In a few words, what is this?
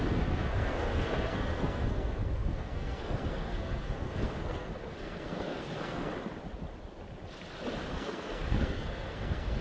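sea waves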